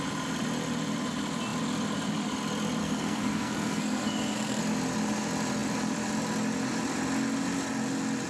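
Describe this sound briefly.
Cotton candy machine running with a steady motor hum as its spinner head turns, throwing out sugar floss.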